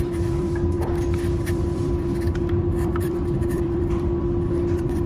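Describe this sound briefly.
A chisel paring the angled end of a small wooden kumiko strip held in a jig: light scratchy scraping with a few faint ticks, over a steady hum.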